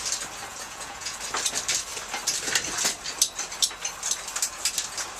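A truck driving over a rough, snow-covered road: the engine running under a constant clatter of short rattles and knocks as the vehicle bounces over the bumps.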